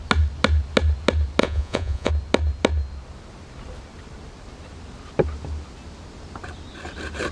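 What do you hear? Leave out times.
A wooden mallet driving wooden pegs into a plank.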